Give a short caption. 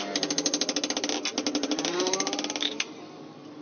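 Steel sheet clattering and scraping as it is handled and cut on a manual lever shear.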